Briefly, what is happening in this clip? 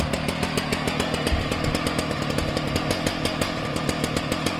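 Husqvarna 181 SE two-stroke chainsaw.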